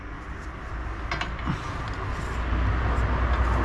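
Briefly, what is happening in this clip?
A motor vehicle passing.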